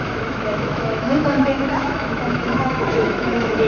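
Indistinct voices talking quietly in the background of a large room, over a steady low background noise.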